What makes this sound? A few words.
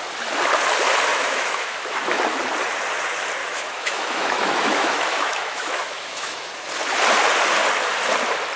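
sea waves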